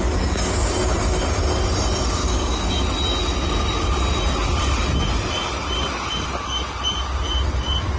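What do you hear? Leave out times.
Diesel freight locomotives in passing.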